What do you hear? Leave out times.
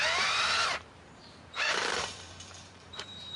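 Cordless drill/driver working on a fence post: a few short trigger bursts.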